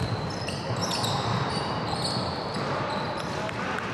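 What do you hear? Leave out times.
Basketball game sounds: a ball bouncing on the court, short high squeaks of trainers on the floor, and indistinct shouting from players and spectators.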